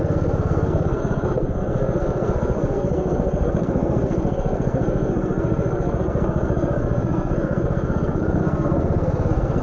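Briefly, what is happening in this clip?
Small 160 cc single-cylinder four-stroke go-kart engine running hard and close to the microphone as the kart laps the track.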